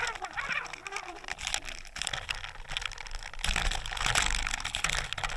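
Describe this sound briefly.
Water splashing and sloshing with rattling knocks as a striped bass is brought to the surface and netted, heard through the housing of a line-mounted Waterwolf underwater camera.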